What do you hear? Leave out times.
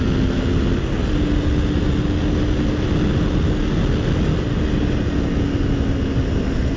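Honda CBR250R's 250 cc single-cylinder DOHC engine accelerating hard from a standing start, its pitch climbing in each gear. There are four upshifts, each a short dip in pitch, coming further apart as the bike gathers speed. Wind rush builds over the engine as the speed rises.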